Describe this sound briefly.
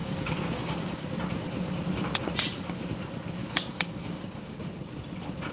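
An engine running steadily with an even hum, and frequent short clicks and scrapes of a mason's steel trowel working wet sand-cement mortar.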